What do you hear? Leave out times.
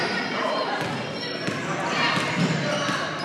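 Basketball dribbling on a hardwood gym floor.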